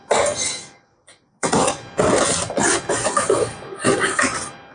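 Cardboard box being opened and its packaging handled: a string of irregular scraping and rustling noises with sharp starts and brief pauses between them.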